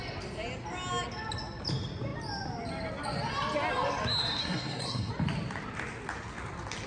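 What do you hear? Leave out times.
Basketball bouncing on a hardwood gym floor, repeated thuds echoing in a large hall, with voices calling out over the play.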